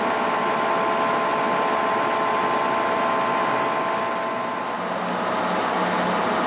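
1955 King 100-inch vertical turret lathe running: a steady machine hum and hiss with several steady whining tones. The tones fade about four and a half seconds in, and a lower steady hum comes in after.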